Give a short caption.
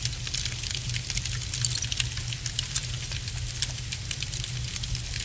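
Wood fire crackling in a fireplace: many small, quick pops over a steady low rumble.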